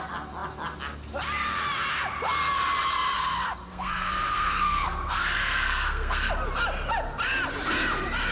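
A high voice shrieking and wailing in a run of repeated rising-and-falling cries, over a steady low rumble.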